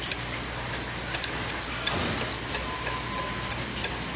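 Steady low hum of a kitchen, with scattered faint clicks and a soft splat about two seconds in, as thick cornbread batter is poured from a ceramic bowl into a foil pan.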